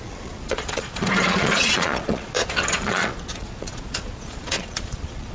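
A heavy cedar log being shifted on a steel sawmill bed with a cant hook: about a second of scraping and grinding near the middle, then several sharp knocks, the loudest just after.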